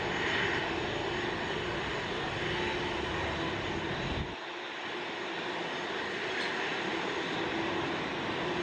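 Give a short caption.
Jet engines of an Airbus A330-300 (Rolls-Royce Trent 700 turbofans) running steadily as the airliner taxis: a continuous rumble with a steady whine.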